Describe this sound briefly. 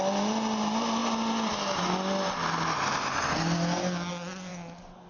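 Rally cars on a snowy special stage, engines revving hard, the pitch climbing and dropping with each gear change and lift. The sound swells loud in several surges as cars approach and go by, with quieter gaps between.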